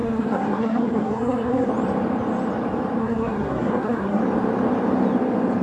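Motorboat engine running at speed, a steady even hum, with a few faint high chirps above it.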